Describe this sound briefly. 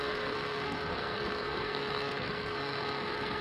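Motorcycle engine running steadily at road speed with wind noise, heard from the rider's seat behind the fairing.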